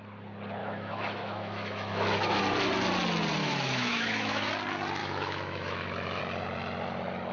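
Propeller-driven airplane flying past: the engine and propeller grow louder, drop in pitch as the plane passes about three to four seconds in, then the sound cuts off suddenly at the end.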